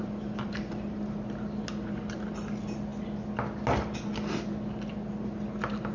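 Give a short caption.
A metal fork clinking and scraping in a metal tuna can, with chewing between the strokes.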